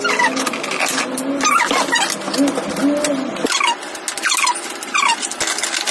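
Scissors cutting into stiff clear plastic knife packaging, with rapid crackling and clicking of the plastic and several short, squeaky falling sounds as the blades bite and slip.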